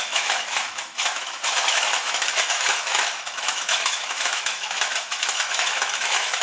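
Hungry Hungry Hippos board game played fast: the plastic hippos' levers hammered and their jaws snapping in a continuous rapid clatter, briefly dropping off a little over half a second in.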